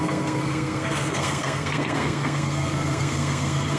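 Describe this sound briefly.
Hitachi hydraulic excavator's diesel engine running steadily while the machine works. Irregular knocks, clanks and cracks come from the bucket and tracks working through logs, branches and soil.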